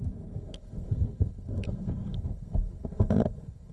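Handling noise from squeezing the flexible legs of a small Ulanzi MT-33 tripod on which a Zoom H1n recorder is mounted: faint creaks and small clicks carried straight into the recorder's mics, with a louder cluster about three seconds in.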